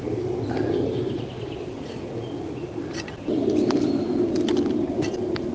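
A small shovel scraping and scattering soil over a freshly filled hole, with footsteps and twigs snapping on dry pine litter as short clicks and rustles. Birds chirp now and then, over a low steady drone that gets louder about three and a half seconds in.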